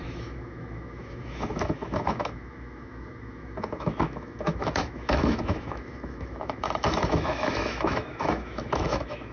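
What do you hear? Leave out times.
Clear plastic blister packaging of an action figure being handled and opened.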